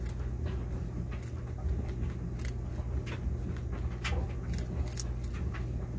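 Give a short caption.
Pet rabbit nibbling a carrot: irregular small crisp crunches as it bites and chews, over a steady low hum.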